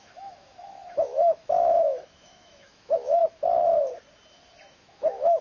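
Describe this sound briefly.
Spotted dove (tekukur) cooing.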